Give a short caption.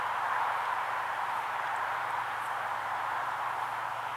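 A steady, even hiss of outdoor background noise with no distinct events.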